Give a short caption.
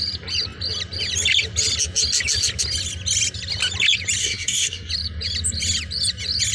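Budgerigars chirping and squawking in short, high, rapid calls.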